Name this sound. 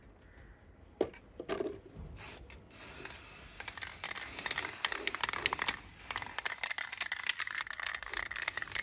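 spray can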